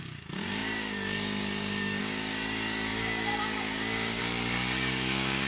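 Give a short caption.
Motorcycle engine revving up and down under load.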